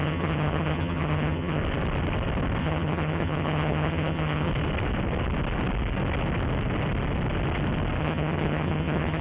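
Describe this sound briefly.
Honda CBR1000RR's inline-four engine under way at road speed, mixed with heavy wind buffeting on the microphone.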